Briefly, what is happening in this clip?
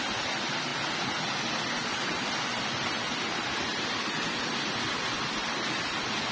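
Small waterfall, with a low flow in dry weather, pouring steadily into a rocky pool: a continuous, even splashing hiss.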